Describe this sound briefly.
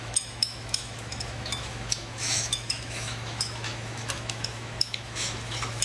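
Chopsticks clicking and scraping against a ceramic plate, many short sharp clicks at irregular intervals over a steady low hum.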